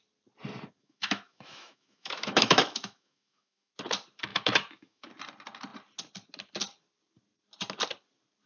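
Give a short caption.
Computer keyboard typing.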